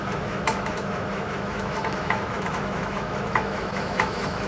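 A few light clicks of a thin metal tool touching the lamp's LED circuit board, over a steady low hum.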